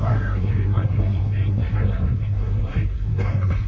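Outboard motor of an inflatable boat running steadily, a constant low hum, with people's voices over it.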